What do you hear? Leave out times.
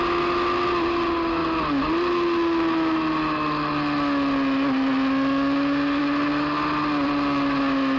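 Honda CBR600 F2's inline-four engine running loud at high revs, its pitch slowly sagging and climbing back again. Several brief sharp dips in the revs break it along the way.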